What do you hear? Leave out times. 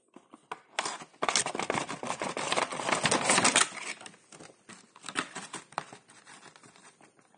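A cardboard Funko Pop window box being handled and opened by hand: scattered taps, scrapes and rustles of cardboard.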